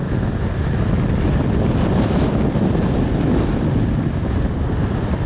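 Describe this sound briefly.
Steady low rumble of a car being driven, with wind buffeting the action camera's microphone.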